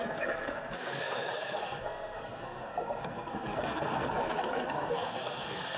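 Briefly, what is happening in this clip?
Scuba regulator breathing heard underwater.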